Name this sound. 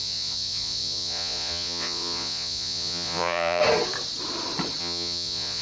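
elephant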